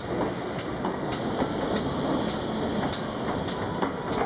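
A GWR Modified Hall steam locomotive and its coaches rolling slowly past, with a sharp regular beat about every half second or more.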